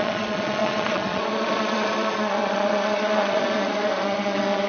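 A steady motor drone: an engine running at constant speed, its hum holding one pitch with a slight waver, changing suddenly near the end.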